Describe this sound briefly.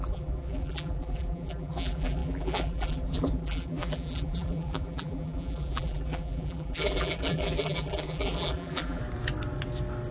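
Oil crackling and popping in the grill pan of an electric mini hot pot cooker as it heats, scattered sharp ticks over a steady low hum.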